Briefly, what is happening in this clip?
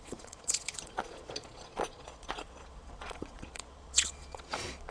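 Close-up chewing of a mouthful of black bean sauce instant noodles: irregular wet smacks and clicks from the mouth, with no speech.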